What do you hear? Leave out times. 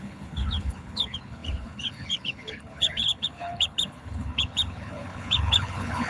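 A flock of ducklings peeping, many short high peeps overlapping throughout.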